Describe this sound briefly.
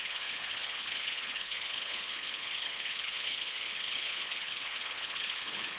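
An electric motor running steadily in two stretches.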